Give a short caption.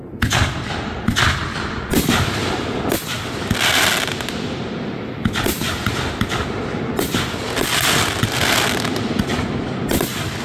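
Aerial fireworks bursting overhead.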